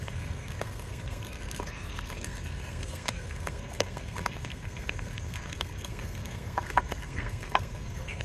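Several cats eating cooked rice from a metal tray: scattered small clicks and smacks of chewing and lapping, more of them near the end, over a steady low background rumble.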